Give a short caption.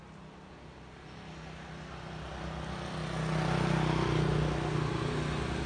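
A motor vehicle passing by.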